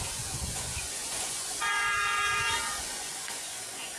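A vehicle horn sounds once near the middle, a steady honk of about a second.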